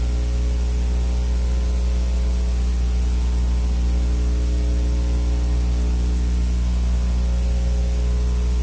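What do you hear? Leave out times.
Steady electrical mains hum with even hiss, and no other sound: the empty soundtrack of a silent film transfer.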